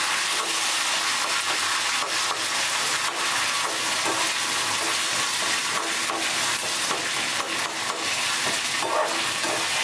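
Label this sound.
frying food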